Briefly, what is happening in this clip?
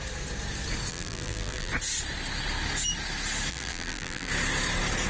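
Military cargo truck's diesel engine running close by.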